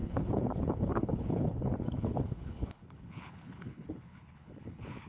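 Loud, gusty wind buffeting the microphone. It cuts off abruptly about two and a half seconds in, leaving a much quieter outdoor background.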